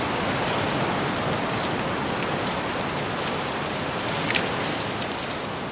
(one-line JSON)
{"title": "Digulleville, France - Wind in bamboos", "date": "2015-12-08 14:21:00", "description": "Wind in bamboos, Zoom H6", "latitude": "49.71", "longitude": "-1.86", "altitude": "21", "timezone": "Europe/Paris"}